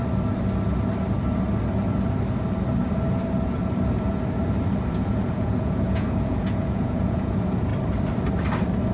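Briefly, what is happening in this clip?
Airbus A330-200 cabin by the wing: the steady drone of its Pratt & Whitney PW4000 engines at idle as the airliner taxis slowly and comes to a stop.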